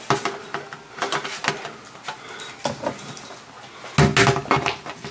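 Light, irregular metallic clicks and clinks from a hand nibbler and a thin sheet-metal door panel being handled, with a louder clatter about four and a half seconds in.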